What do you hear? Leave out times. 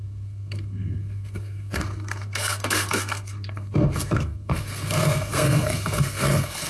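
Microfiber cloth rubbing and wiping over surfaces, the lids and screen of laptops among them, with a few sharp knocks and taps as the machines are handled.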